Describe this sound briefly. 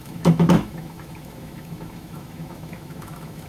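A frying pan handled on a gas stove grate: scattered light knocks and clicks.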